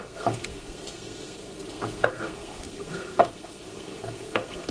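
Kitchen knife cutting on a board, about seven sharp irregular knocks, over the steady sizzle of onions frying on low heat in a lidded pan.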